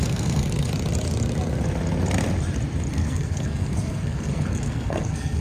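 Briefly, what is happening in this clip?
Motorcycle engines running in a steady low rumble.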